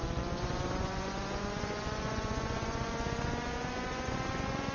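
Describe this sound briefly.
A steady buzzing hum over hiss, its pitch rising slowly and evenly throughout.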